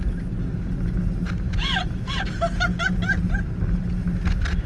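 Steady road and engine rumble inside a moving car's cabin, with a run of high-pitched laughter about two seconds in, short rising-and-falling peals lasting under two seconds.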